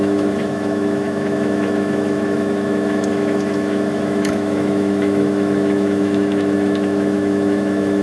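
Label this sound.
drilling machine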